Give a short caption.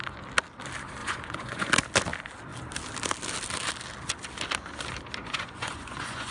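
Paper packaging rustling and crinkling as a box of books is unpacked by hand.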